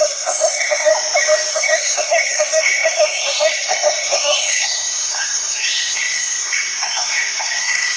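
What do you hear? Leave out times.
Several birds calling over a steady high-pitched insect drone.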